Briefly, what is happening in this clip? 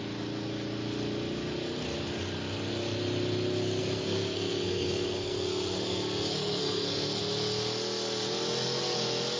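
Pro stock diesel pulling truck's engine running hard under full load through a pull.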